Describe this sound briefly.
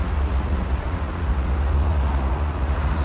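Wind buffeting a phone's microphone outdoors: a steady low rumble with a light hiss above it.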